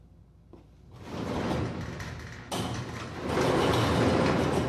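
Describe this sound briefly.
Commercial sectional vertical-lift overhead door being unlocked and raised.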